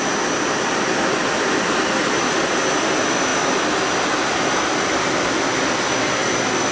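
Okuma LB25 CNC turning center running with its spindle turning under the 40 HP spindle motor drive: a loud, steady whir with a thin high whine over it. It swells slightly at the start, then holds even.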